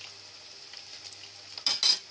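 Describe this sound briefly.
Battered cauliflower florets deep-frying in hot oil in an iron kadai: a steady sizzle with scattered crackles.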